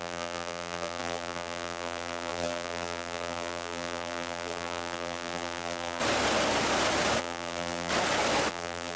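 Water rushing into a canal lock chamber through the upstream gate's open sluices as the lock fills, a loud, steady rush. A low hum underneath stops about a second in.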